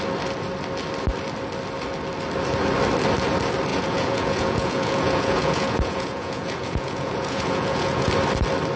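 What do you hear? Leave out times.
Stick (MMA) welding arc struck from a MultiPro MMA 160 G-KRK inverter welder set to 120 amps.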